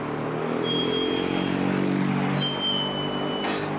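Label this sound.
vehicle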